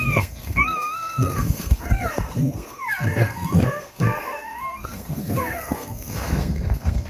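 Newborn American Bully puppies whining: a string of high-pitched cries. The first two are held for most of a second; the rest are shorter and waver up and down.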